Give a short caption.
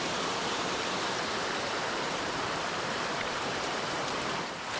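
Steady rush of water over river rapids, a dense even noise.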